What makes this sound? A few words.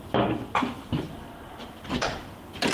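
knocks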